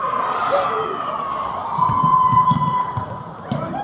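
A sports hall buzzer holds one long, steady tone for about three and a half seconds, dipping slightly in pitch at the start. Thuds of play on the court sound underneath.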